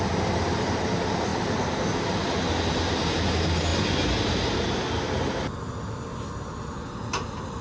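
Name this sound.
vehicle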